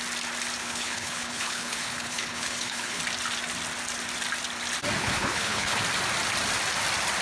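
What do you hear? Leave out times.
Heavy rain and pouring water splashing steadily, with a faint steady hum underneath for most of it.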